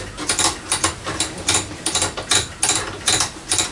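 Rotary waveband switch of a Decca DMR88 valve radio being clicked back and forth through its positions: irregular clicks about three to four a second, some in quick pairs. It is being turned to work freshly sprayed switch cleaner into its iffy contacts.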